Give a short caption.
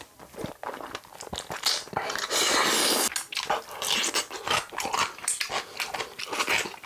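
Close-miked eating: long slurps of black bean noodles, with chewing and crunchy bites of radish kimchi, coming in irregular loud bursts.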